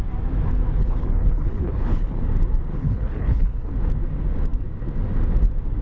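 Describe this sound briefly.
Steady low rumble of road and engine noise inside the cabin of a car cruising on a multi-lane highway.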